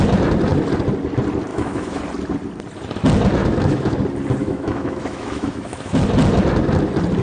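Thunderstorm: steady rain with three loud thunderclaps, each breaking suddenly and then rumbling away, about three seconds apart.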